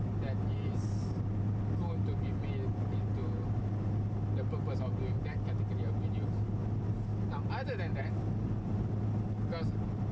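Steady low drone of a car's engine and road noise heard inside the cabin while driving.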